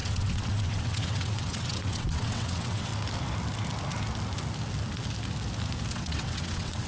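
Large brush pile of broken tree limbs burning: a steady rushing noise with frequent sharp crackles and pops of burning wood.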